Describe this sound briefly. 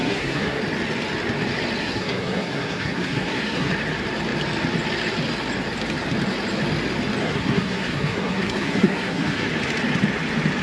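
5-inch gauge miniature train running along the track: a steady rumble of small wheels on the rails, with a few sharp clicks scattered through it.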